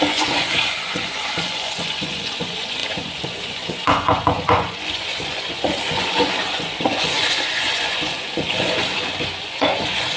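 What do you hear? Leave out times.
Chicken and potatoes frying in a thick masala in a metal pan, sizzling steadily while a wooden spatula stirs and scrapes through them. A few sharp knocks of the spatula on the pan stand out.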